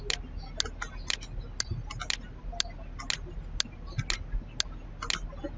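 Regular ticking, about two sharp ticks a second, that stops shortly before the end, over a steady low hum.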